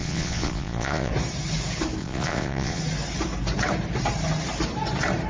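Automatic pregnancy-test-kit packing machine running, with a sharp mechanical stroke about every second and a half (four times) over a steady low hum.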